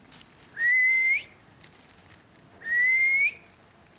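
Two whistled notes about two seconds apart, each just under a second long, holding a steady pitch and then sliding upward at the end.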